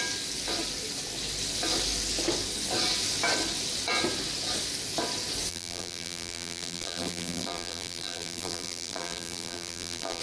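Sliced onions sizzling in hot oil in a metal wok, with a steady hiss, while a metal spatula stirs them, scraping and clicking against the pan at irregular moments. The onions are being fried until soft and lightly yellow.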